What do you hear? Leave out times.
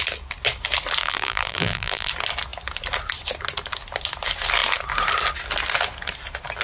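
Thin clear plastic bag crinkling and rustling in a dense crackle as it is handled and slit open with a craft knife to get at the plastic sprues inside.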